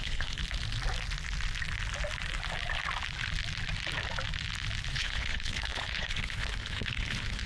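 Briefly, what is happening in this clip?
Underwater hydrophone recording of a dense, continuous crackle of many small clicks over a low steady rumble. The recordists think it is the pumping of shell-dwelling mollusks filtering food at a favourable tide, though they admit no one really knows.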